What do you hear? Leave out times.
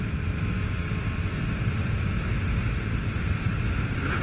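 Motorcycle engine running steadily at cruising speed, with wind rushing over the microphone.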